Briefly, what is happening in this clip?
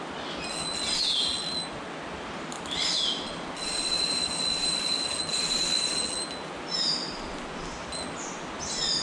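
Birds calling in waterside scrub: repeated short, high chirps and whistled notes, with one long held high note early on, over a steady background hiss.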